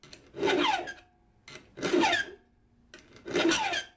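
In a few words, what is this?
file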